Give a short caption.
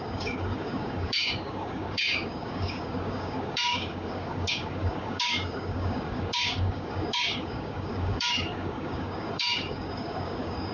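A hammer strikes a steel driver on a cylinder head, pressing a new exhaust valve seat insert into its bore.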